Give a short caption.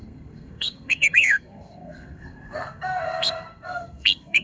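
Red-whiskered bulbul singing.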